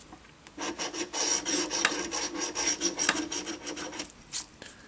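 Scratch-off lottery ticket being scratched, a quick run of short scraping strokes across the card's coating that starts about a second in and stops a little after four seconds.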